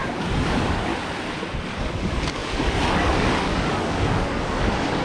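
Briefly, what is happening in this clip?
Sea waves washing onto a small-pebble and gravel shore, with wind buffeting the microphone into a low rumble.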